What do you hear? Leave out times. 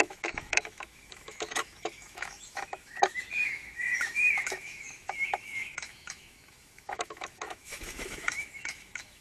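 Birds calling: a run of short, sharp calls or taps, with a few loud, thin, high chirps that drop in pitch.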